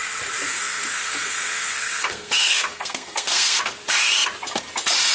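Automatic envelope packaging machine running faintly: a steady hiss with light ticking, then, about two seconds in, a run of short hisses roughly once a second as the wrapping section cycles.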